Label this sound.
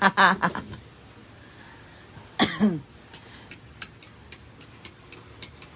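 utensils on plate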